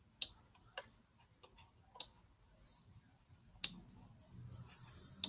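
Five sharp, single clicks of a computer pointing device, spaced irregularly, as an image editor is operated.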